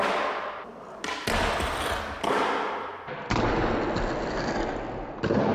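Skateboard on titanium trucks popping onto a granite ledge and grinding, about six attempts in a row. Each starts with a sharp clack and is followed by a rough scrape of about a second. The titanium grinds badly on granite, like trying to grind a file.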